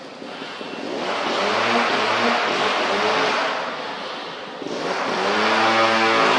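Motor vehicle engine running, rising and falling in pitch and loudness twice, as if passing or revving.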